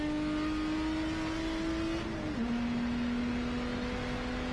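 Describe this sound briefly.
Mercedes C300 race car's V6 engine heard from inside the cabin under hard acceleration.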